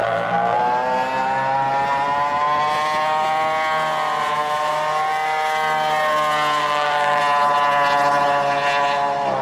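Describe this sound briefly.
Racing powerboat engine at full throttle.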